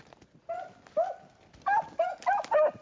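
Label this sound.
dog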